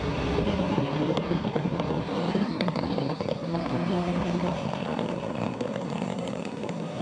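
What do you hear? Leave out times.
Pro stock semi truck's turbocharged diesel engine working hard under full load while pulling a sled.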